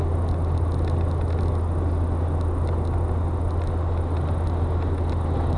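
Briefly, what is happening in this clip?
Car driving steadily at highway speed, heard from inside the cabin through a dashboard camera: a constant low vibration hum with road and engine noise.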